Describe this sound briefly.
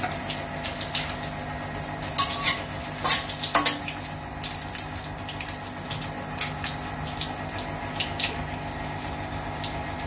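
Hot coconut oil sizzling steadily in a stainless-steel kadai as mustard seeds, urad dal, chana dal and dried red chillies fry in it, with scattered sharp pops and crackles and a few louder pops.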